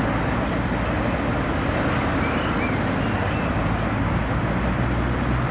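SM42 diesel-electric locomotive's engine running steadily as it hauls a train of tank wagons away along the track.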